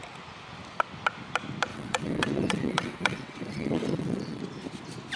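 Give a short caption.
Knife blade stabbing and prying into a dead, rotten log: a quick run of sharp knocks with crunching and cracking of bark and brittle wood.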